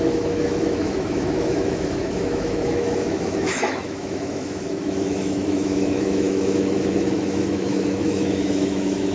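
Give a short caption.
CNC woodworking router running: a steady machine hum with several steady tones.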